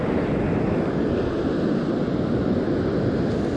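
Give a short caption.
Surf breaking and washing up a sand beach, with wind buffeting the microphone.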